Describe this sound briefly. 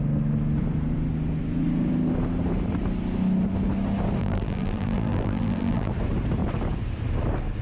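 Twin-turbo Nissan 350Z's V6 engine running, its note shifting up and down in steps.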